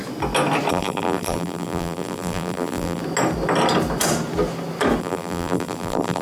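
Empero No. 22 meat grinder's auger shaft being turned and seated back into its metal barrel by hand: irregular metal clicking and scraping with a few sharper knocks, over a steady low hum.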